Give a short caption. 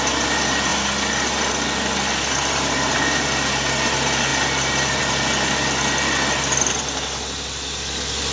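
Borewell drilling rig's engine and compressor running steadily, with a constant rush of compressed air blasting water out of the bore: a heavy water flow from a deep agricultural borewell.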